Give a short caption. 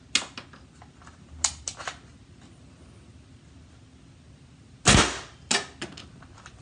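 Paintball gun's gas blast firing foam darts out of a Nerf Maverick revolving cylinder.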